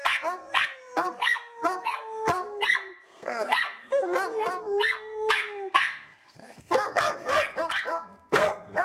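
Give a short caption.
Pointer dogs 'singing': rapid runs of barks and yowls together.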